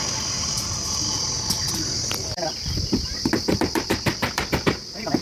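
Steady high insect drone, like crickets, with a quick run of about a dozen sharp knocks or taps about halfway through.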